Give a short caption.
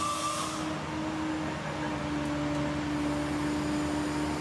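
DOLL Tree Trimmer felling crane running with a steady machine hum.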